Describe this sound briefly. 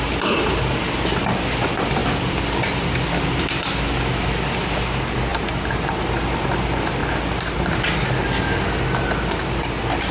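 Stanley cordless drill driving screws into a plastic lamp holder.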